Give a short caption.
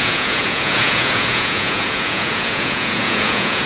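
Typhoon wind and heavy rain: a loud, steady rush of noise that swells a little with the gusts.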